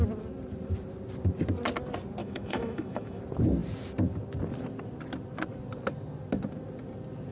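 Honeybees buzzing faintly around an opened hive, with scattered light knocks and clicks, the loudest about two and a half seconds in, as a gloved hand settles and presses down the hive lid.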